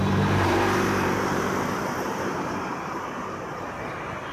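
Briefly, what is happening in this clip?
Busy city street traffic: motorbike and car engines running past.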